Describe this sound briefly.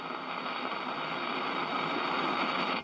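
Surface hiss and crackle of a 78 rpm shellac record playing on an HMV 102 acoustic gramophone, heard through its metal horn.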